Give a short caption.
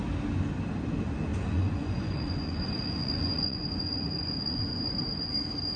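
Alstom R160A subway car heard from inside the car while running: a steady low rumble of wheels and running gear on the track.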